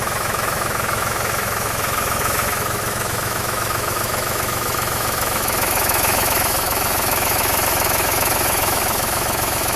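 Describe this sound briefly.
Tractor diesel engine running steadily while the front loader's hydraulics raise and tilt a bale fork.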